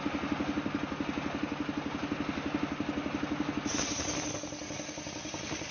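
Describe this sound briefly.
Homemade circular saw bench ripping a coconut log lengthwise, the blade cutting through the wood over the steady running of its drive.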